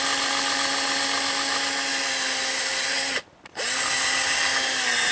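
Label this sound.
power drill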